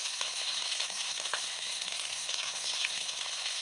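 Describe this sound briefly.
Katla fish head frying in hot oil in a wide aluminium karai: a steady sizzle full of small crackles.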